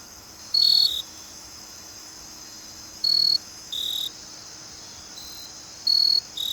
Soundscapes > Nature
Recording of cicadas in shrub near wooded trail beside Earl V. Moore Building at the University of Michigan. Recorded August 30, 2025.